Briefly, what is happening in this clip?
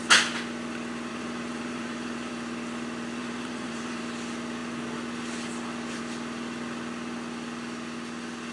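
Steady electrical hum of a Meitetsu 3100 series electric train.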